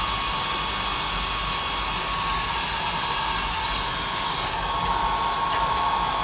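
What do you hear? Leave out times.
A few clicks.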